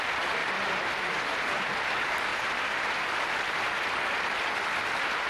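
Large studio audience applauding, steady, dense clapping.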